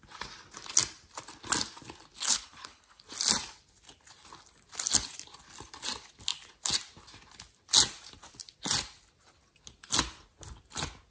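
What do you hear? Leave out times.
Glossy slime pressed into a silicone mold full of clay pieces and pulled away again.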